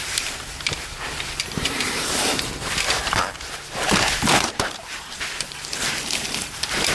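Scattered light knocks, clicks and rustles of someone moving about and handling metal tools, with a few sharper knocks around the middle and near the end.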